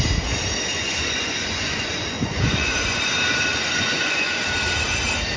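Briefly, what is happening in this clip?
Freight train of autorack cars rolling slowly past, its wheels squealing in high, steady tones that fade and return over a continuous low rumble.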